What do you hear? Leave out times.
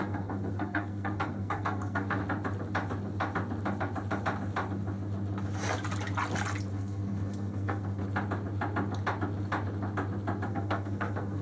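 Wet clay squelching and swishing under a potter's hands on a spinning potter's wheel, over the wheel motor's steady low hum.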